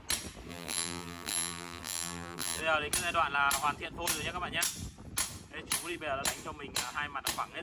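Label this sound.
hammer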